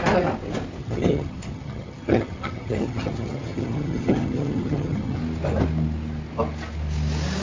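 A few light knocks and taps from handling a wall-mounted kitchen cabinet, over a low engine hum that builds through the second half.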